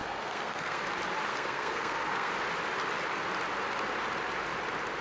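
Large stadium crowd applauding, swelling over the first two seconds and then holding steady.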